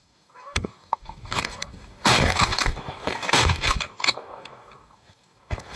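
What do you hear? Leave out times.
Geese honking overhead.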